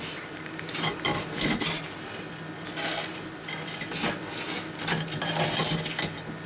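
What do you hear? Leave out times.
Dumeril's monitor lizard eating a chick: irregular crunching, clicking and wet tearing as its jaws work on the prey.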